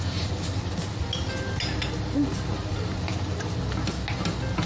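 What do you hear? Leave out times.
A cooking utensil clinking and scraping against a pan of shredded duck being stirred, in scattered sharp, irregular clicks over a low steady hum.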